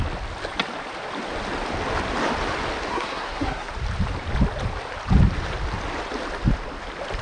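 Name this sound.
wind and waves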